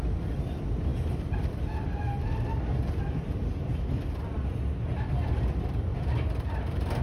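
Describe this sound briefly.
New York City subway train running on its rails, heard from inside the car: a steady low rumble of wheels and running gear, with a few sharp clacks over rail joints.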